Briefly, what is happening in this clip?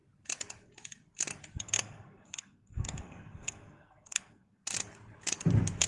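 Sharp clicks and knocks from a Nikkor-Q Auto 135mm f/2.8 camera lens being handled and turned close to the microphone, with low rubbing handling noise between them.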